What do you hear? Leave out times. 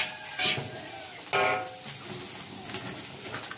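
Rice stir-fried in a hot wok.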